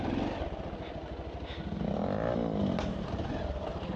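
Motorcycle engine running under way, its pitch rising and then falling about two seconds in as the rider opens and eases the throttle. A single sharp click about three seconds in.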